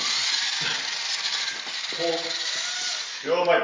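Small electric motor and gears of a radio-controlled model forklift whirring as it drives, with faint voices about halfway through and a voice starting near the end.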